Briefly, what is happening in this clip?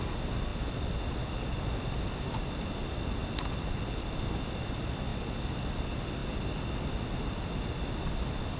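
Crickets calling in a steady night chorus: several high, unbroken trilling tones at different pitches, over a low rumble of background noise.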